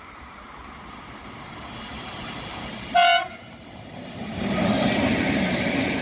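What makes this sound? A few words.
passenger train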